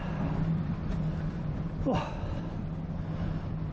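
A motor vehicle's engine running nearby as a steady low hum, with one short sound falling in pitch about two seconds in.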